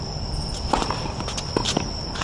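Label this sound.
tennis ball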